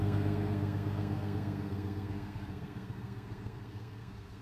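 Dump truck's Hino J07C six-cylinder diesel engine running steadily as the truck pulls away, fading gradually over the few seconds.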